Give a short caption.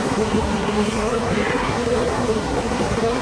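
Honeybees buzzing around an open hive, a steady dense hum.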